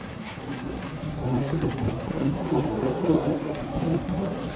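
Long rolling rumble of thunder from a thunderstorm, building about half a second in and easing off near the end.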